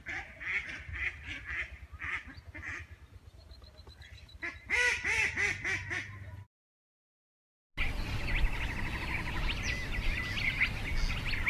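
Mallard ducks quacking in a run of calls that ends in a fast series of quacks. Then, after a sudden gap of about a second of silence, a dense stretch of short, high-pitched chirping calls follows.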